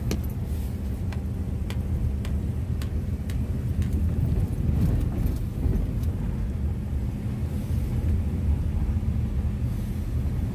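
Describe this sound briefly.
Steady rumble of a Honda CR-V driving along a rough gravel road, heard from inside the cabin. Tyre and road noise mix with the engine's low drone.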